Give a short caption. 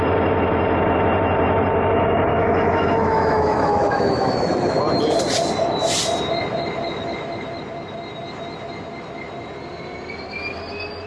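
Cargo train moving slowly, heard from beside its locomotive: the engine runs with a dense pitched drone while the wheels give a steady high squeal.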